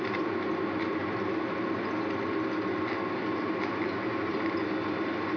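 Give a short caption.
Steady, even rushing kitchen noise with faint scattered ticks, with no pause or change.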